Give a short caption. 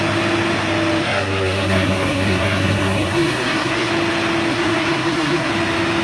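Komatsu PC200 excavator's diesel engine running under hydraulic load with a steady high whine from the hydraulic system.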